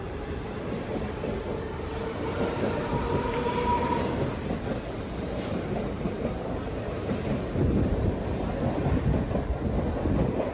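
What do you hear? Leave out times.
Mumbai suburban EMU local train pulling out of the platform.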